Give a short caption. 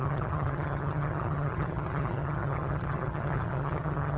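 Steady rumble of a bicycle being ridden: tyres rolling on the street and air rushing past the microphone, with a few faint ticks.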